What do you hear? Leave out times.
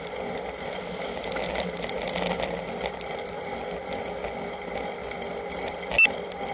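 Road bicycle riding on asphalt, heard through a camera mounted on the bike: a steady rattle and road vibration with scattered small clicks.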